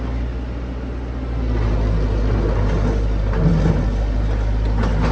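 Caterpillar crawler excavator's diesel engine running steadily under load as the machine climbs a steep muddy slope on its tracks, getting louder about one and a half seconds in.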